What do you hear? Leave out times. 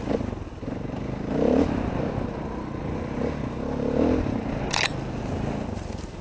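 Dirt bike engine running at low, uneven throttle on a rough trail, picked up by a camera mounted on the bike, with the rattle and scrape of the bike over the ground.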